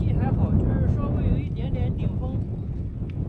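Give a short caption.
A loaded touring bicycle riding along a road, with wind rumbling loudly on the bike-mounted microphone.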